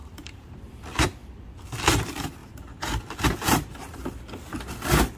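Utility knife slicing down the corners of a large corrugated cardboard box, with the cardboard side panels bent and folded down. About half a dozen short scraping bursts from about a second in.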